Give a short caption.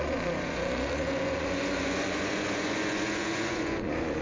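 Holley-carbureted 351 Windsor small-block Ford V8 in a BMW race car, heard from the cockpit at racing speed.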